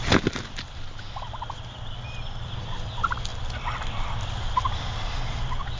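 Wild turkey toms calling close by: one loud gobble just under half a second in, then a few short, fainter calls, over a steady low rumble.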